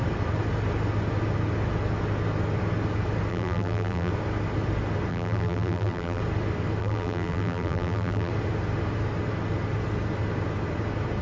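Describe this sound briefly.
Steady low mechanical hum of a quadcopter drone's rotors, holding one even pitch with a faint thin high whine above it.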